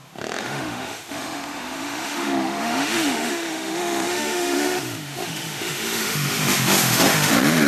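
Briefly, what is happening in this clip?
Small motocross bike's engine revving up and down as it is ridden through the turns of a dirt track, its pitch rising and falling with each throttle change.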